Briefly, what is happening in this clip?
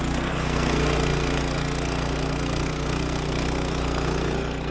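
Harbor Freight Predator 212 cc single-cylinder four-stroke gasoline engine driving a 2-inch semi-trash water pump, just started and running.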